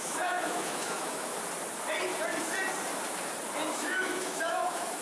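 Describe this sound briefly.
A coxswain's voice calling out continuously to a rower during a 2K test, over the steady whir of an air-resistance rowing machine's flywheel.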